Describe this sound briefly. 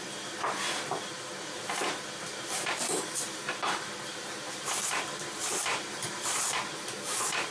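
Chef's knife slicing a carrot into thin sticks on a plastic cutting board.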